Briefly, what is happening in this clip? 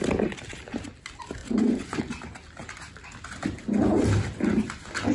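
Papillon puppies play-fighting.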